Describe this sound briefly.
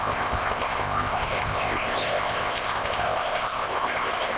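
Shallow stream running over rocks: a steady rush and trickle of water.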